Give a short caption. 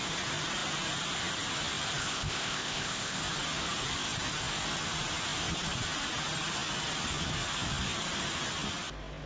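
Torrential rain pouring down in a dense, steady hiss.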